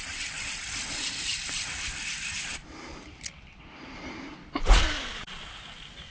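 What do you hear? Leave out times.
Spinning reel being cranked through a lure retrieve: a steady soft whir with fine, even ticking.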